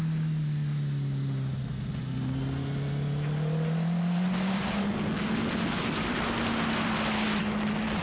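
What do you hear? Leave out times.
Honda CBR1000 inline-four sport-bike engine heard from on board while riding, its note slowly rising and falling with the throttle several times. Wind rushes steadily across the microphone.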